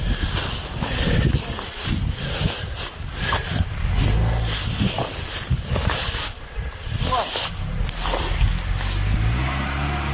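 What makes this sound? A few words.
ATV engine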